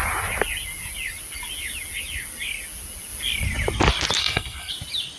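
Small birds chirping faintly and repeatedly over a low rumble of wind or handling, with a thin steady high tone behind. A single sharp knock sounds a little over three and a half seconds in.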